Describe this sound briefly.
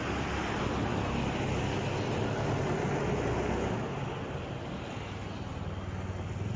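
A 4-inch three-ball aerial firework going off.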